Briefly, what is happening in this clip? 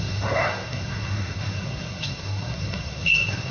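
Young British shorthair kittens giving short, high mews.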